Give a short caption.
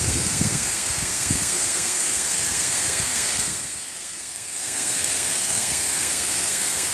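Steady rush of small waterfalls pouring into a rock pool, with wind gusting on the microphone at times.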